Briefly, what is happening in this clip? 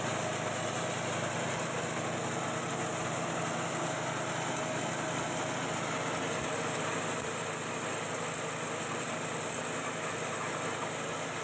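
Small 6.5 hp engine running steadily under load, driving a combined grass chopper and feed-grinding mill as grass stalks are fed through and chopped.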